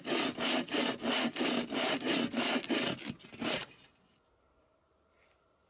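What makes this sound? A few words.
saw and axe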